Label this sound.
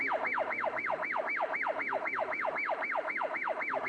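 siren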